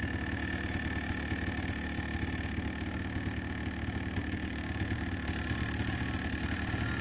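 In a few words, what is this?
motorcycle engine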